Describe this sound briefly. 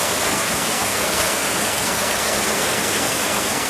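Narrow waterfall plunging into a rock pool: a steady, loud rush of falling water splashing into the pool.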